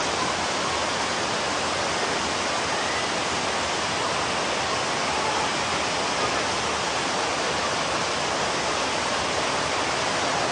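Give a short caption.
Steady rushing of the Kulen Mountain waterfall and the rocky stream below it, an even wash of falling water.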